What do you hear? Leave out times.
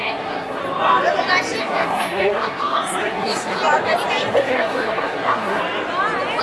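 Chatter of a packed crowd: many voices talking over one another at once, with no single voice standing out.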